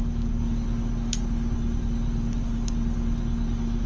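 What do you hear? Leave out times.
A steady low machine hum with rumble underneath, with a few faint, sharp clicks now and then from a lock pick working the spring-loaded wafers of a brass Illinois Duo mortise cylinder.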